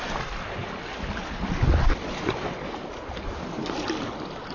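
Paddle strokes and water washing and splashing around a stand-up paddleboard, with wind rumbling on the microphone and a low thump about two seconds in.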